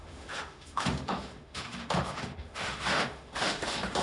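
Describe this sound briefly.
Irregular knocks and scuffs of someone clambering up a narrow stone passage: footsteps and scrambling on stone.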